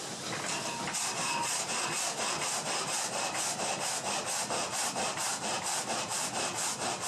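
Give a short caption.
Water-wheel-driven single-blade frame saw (Venetian sawmill) running.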